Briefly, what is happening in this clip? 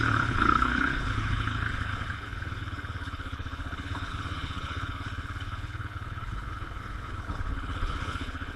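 Adly 300S quad's single-cylinder four-stroke engine running under way on a dirt trail, revving up and down with the throttle.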